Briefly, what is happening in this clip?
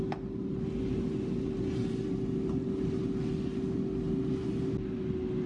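Deer meat and green peppers sizzling in a nonstick frying pan as they are stirred with a spatula and wooden spoon, with a few sharp taps of the utensils on the pan. Under it runs a steady, loud hum from a motor with one constant tone.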